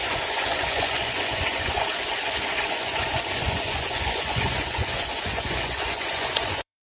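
Steady outdoor background hiss with irregular low rumbles, cutting off suddenly near the end.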